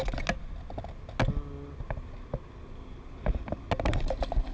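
Wind rumbling on the microphone, with scattered sharp knocks and clicks of handling noise, a quick cluster of them about three and a half seconds in as the peacock bass is let go.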